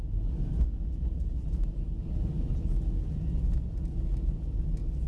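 Inside the cabin of an Airbus A319 rolling on the ground, its jet engines run under a steady deep rumble with a faint steady hum. A few faint light clicks sound now and then.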